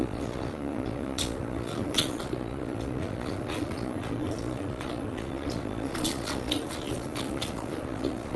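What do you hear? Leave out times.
Close-miked eating: rice and chicken curry being mixed by hand and chewed, with wet squishes, sharp mouth clicks and smacks scattered throughout, over a faint steady hum.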